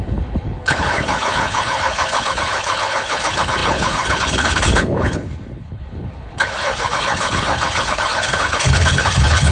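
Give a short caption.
Fox-body Mustang's starter cranking the engine in three tries with short pauses between.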